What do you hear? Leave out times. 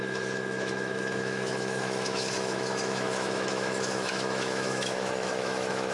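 Greenworks Pro 80V two-stage electric snow blower running under load: a steady electric motor hum with a high whine, over the hiss of the auger and impeller churning through and throwing snow.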